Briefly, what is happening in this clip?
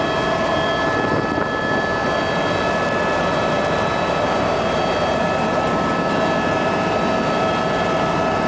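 Helicopter in flight heard from inside the cabin: a steady, loud rush of engine and rotor noise with several high, steady whining tones over it.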